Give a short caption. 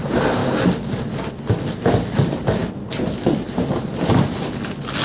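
Plastic packaging wrap crinkling and rustling as blender parts are handled and unwrapped, with a few light knocks of plastic parts being set down.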